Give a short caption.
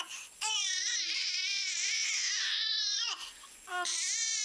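Newborn baby crying: a run of high, wavering wails broken by short pauses for breath, about four cries in all.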